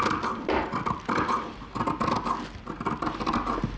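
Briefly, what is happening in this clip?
Dressmaking scissors cutting around a pattern piece through two layers of checked fabric fused with iron-on interfacing, in a run of irregular snips.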